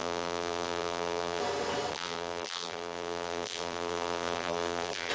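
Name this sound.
angle grinder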